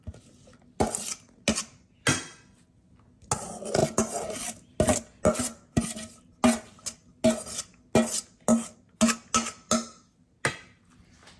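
Kitchen utensils knocking and clinking on cookware: a run of sharp knocks with a slight ring, scattered at first, then about two to three a second through the middle.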